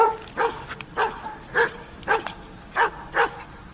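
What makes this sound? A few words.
dog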